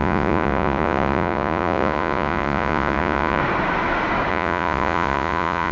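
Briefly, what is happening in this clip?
Airbus A380-841's four Rolls-Royce Trent 970 turbofans running at taxi power as the airliner lines up for take-off: a loud, steady jet roar. A high engine whine rides on top.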